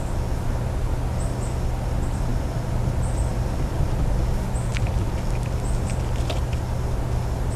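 Gray squirrel handling and picking up peanuts right at the microphone: a cluster of small sharp clicks and scrabbles about four and a half to six and a half seconds in. Underneath, a steady low hum and faint high chirps about once a second.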